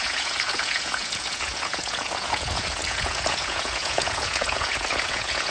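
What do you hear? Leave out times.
Chicken wings deep-frying in a pan of hot oil, with a steady, dense bubbling and crackling.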